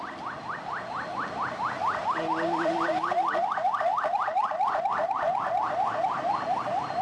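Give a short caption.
Street traffic running by.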